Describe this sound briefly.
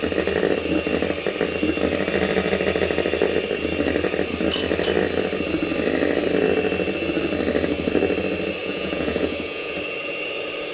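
Electric hand mixer running at medium speed, its twin wire beaters whisking egg whites into foam for meringue in a metal bowl.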